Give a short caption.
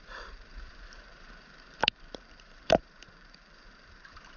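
Sea water sloshing and splashing at a camera held at the water's surface, with frequent sharp, irregular slaps as small waves hit it.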